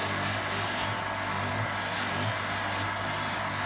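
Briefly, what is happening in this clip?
Electric polishing motor running steadily with a low, even hum.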